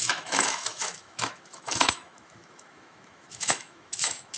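Metal coins clinking against one another as fingers slide and push them across a pile to count them: irregular short clinks in small clusters, with a pause of a second or so in the middle.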